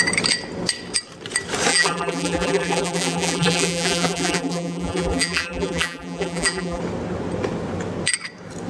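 Metal spoon clinking and scraping against a glass bowl as thick tomato sauce is scraped out of it: a scatter of light clinks, with soft scraping in between.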